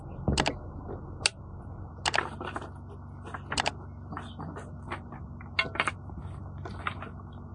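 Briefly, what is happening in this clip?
Knife clicking and tapping against a wooden cutting board as vegetables are cut, sharp irregular taps over a steady low background hum.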